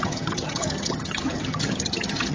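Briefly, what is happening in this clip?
Fountain water trickling and dripping into a stone basin, with many small irregular splashes.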